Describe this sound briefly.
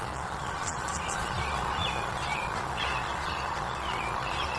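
Birds chirping and singing in woodland, short high calls repeated through the whole stretch, over a steady low rumble.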